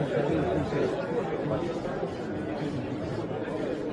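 Several people talking at once: overlapping, indistinct conversational chatter.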